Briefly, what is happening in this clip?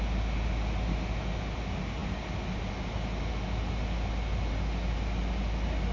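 Steady rushing hum with a low rumble from air-conditioning outdoor units running close by.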